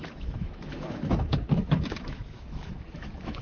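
Wind buffeting the microphone over choppy water slapping against the hulls of two boats held alongside each other, with a cluster of knocks and rattles a little under one and a half seconds in.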